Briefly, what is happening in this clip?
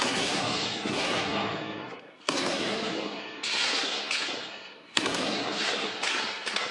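Small-arms gunfire echoing along a city street: a run of sharp shots, each with a long fading echo.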